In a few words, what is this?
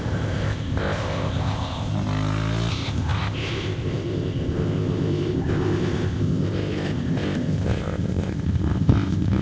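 ATV engine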